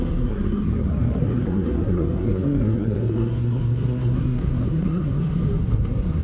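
KTM 125 Duke's single-cylinder four-stroke engine running while riding, its pitch climbing a little for a couple of seconds as it picks up speed and then holding steady, with wind noise rushing over the microphone.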